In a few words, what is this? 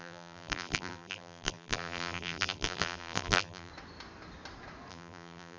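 clicks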